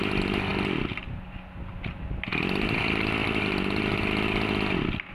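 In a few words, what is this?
brushcutter engine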